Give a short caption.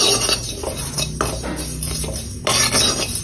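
Metal spoon stirring and scraping sesame seeds around a dry metal kadai, with irregular scrapes and clicks of the spoon against the pan.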